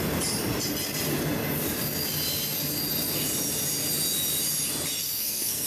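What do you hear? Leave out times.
A passing train's cars rolling by on the rails.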